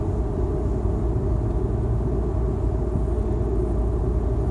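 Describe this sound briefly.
Steady low rumble of a car driving at cruising speed, tyre and engine noise heard from inside the cabin.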